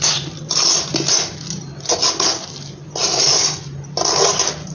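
Metal spoon scraping and clinking against a metal kadhai in irregular strokes, stirring thick coconut-and-sugar ladoo mixture so that it does not stick to the bottom of the pan.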